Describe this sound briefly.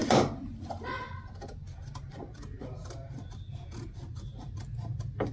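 Small scissors snipping patch fabric close to an embroidered stitch line, with the fabric rustling as it is handled. Scattered snips and clicks.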